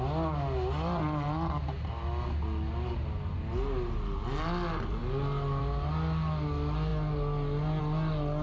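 Side-by-side UTV engine revved hard, its pitch rising and falling in quick surges of the throttle while the machine works over the course obstacles. From about halfway through it holds at steady high revs.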